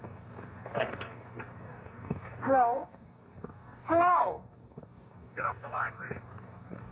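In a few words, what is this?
soundtrack crackle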